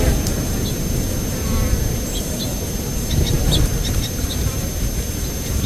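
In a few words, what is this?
bird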